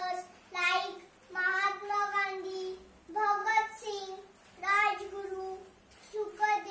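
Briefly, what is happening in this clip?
A young girl singing alone, unaccompanied, in about six short phrases of long held notes with brief pauses between them.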